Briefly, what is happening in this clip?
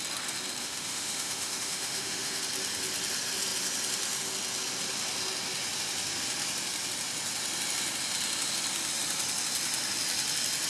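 N gauge model of a Toei 12-600 subway train running around a small oval of track.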